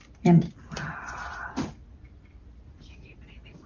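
A short spoken word, then a breathy whisper that ends in a click, then near silence.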